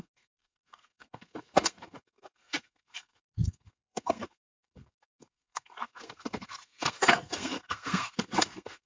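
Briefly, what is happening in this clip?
Steel shears cutting through a sheet of thick leather, in runs of quick snips with short pauses between them.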